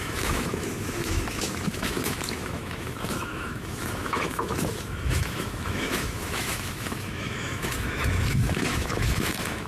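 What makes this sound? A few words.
footsteps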